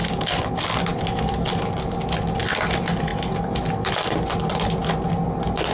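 Foil wrapper of a hockey card pack being torn open and crinkled by hand: sharp crackling rustles that come in bursts every second or two.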